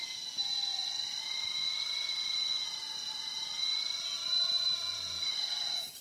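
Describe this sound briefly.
Electric hydraulic pump of a model truck crane whining steadily under load as the telescopic arm extends, its pitch wavering slightly.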